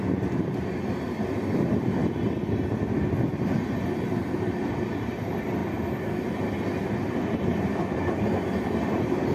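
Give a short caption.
Railway coaches running past close by: a steady loud rumble of wheels on rail.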